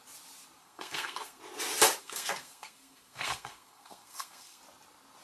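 Cardboard headphone packaging being handled, with several short rustles and scrapes, loudest about two seconds in.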